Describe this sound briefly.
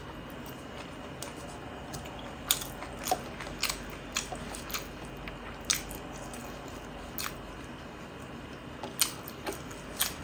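Close-up chewing of a person eating rice and curry by hand, with many short, sharp mouth clicks scattered throughout.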